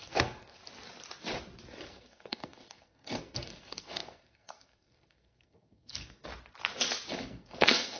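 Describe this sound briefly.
Thick pink clay slime being stretched, squeezed and poked by hand, crackling and squishing in irregular bursts with brief pauses between them.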